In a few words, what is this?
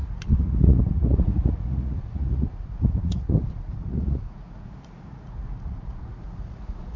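aerosol spray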